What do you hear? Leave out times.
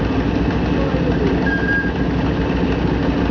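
Small narrow-gauge diesel locomotive engine idling steadily with a low, even chugging pulse, with people talking in the background.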